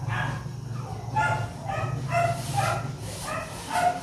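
A dog making short, high, repeated calls, two or three a second. A low hum runs underneath and stops about three seconds in.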